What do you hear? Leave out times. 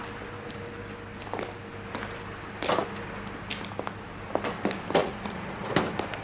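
Footsteps and light knocks around a car.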